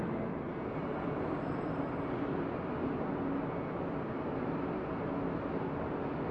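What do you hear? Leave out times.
Boeing 737-900's twin CFM56-7B turbofan engines running at taxi idle as the jet rolls slowly past, a steady engine hum with no change in pitch.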